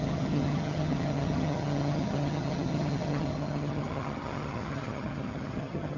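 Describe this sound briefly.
Steady drone of a Fendt 311 tractor's engine heard from inside the cab.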